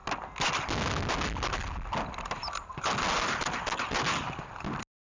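Close, loud gunfire from blank-firing weapons in a re-enactment battle. The shots start about half a second in and come thick and fast, then the sound cuts off abruptly near the end.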